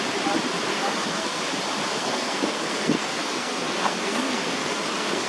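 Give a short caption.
Steady outdoor background noise of wind and nearby water, an even hiss with no clear single event.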